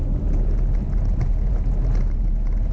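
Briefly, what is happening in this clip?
Jeep Renegade driving along the road: a loud, steady low rumble of tyres and engine, with scattered small knocks.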